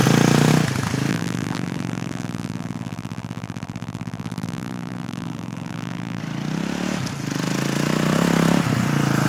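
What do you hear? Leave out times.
Single-cylinder LC4 four-stroke engine of a KTM 620 RXC dual-sport motorcycle running as the bike is ridden.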